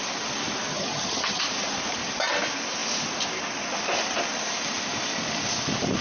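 Steady sizzling of food frying on a hot griddle, with a few short clicks and taps now and then.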